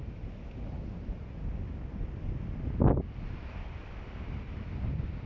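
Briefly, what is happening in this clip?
Wind buffeting the microphone with a heavy, uneven rumble, over small waves washing onto a pebble beach.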